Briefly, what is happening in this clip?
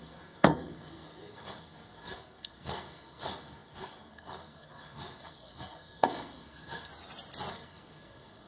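Small metal clicks, knocks and scraping as a spring is worked by hand onto an Electrolux Turbo Econômica washing machine's suspension rod. The knocks are irregular.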